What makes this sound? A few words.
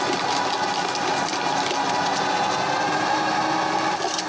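garden shredder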